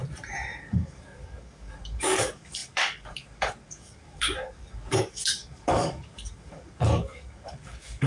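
Wooden spatulas knocking and scraping against a metal cooking pot on a gas stove: a string of sharp, separate knocks, the loudest near the end.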